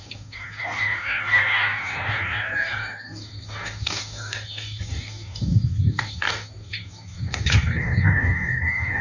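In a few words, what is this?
rooster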